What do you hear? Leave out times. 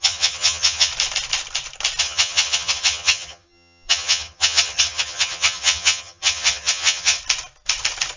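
Typewriter keys clacking in fast runs of strikes, broken by short pauses.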